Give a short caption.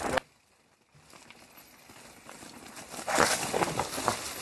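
Mountain bikes riding down a rocky trail.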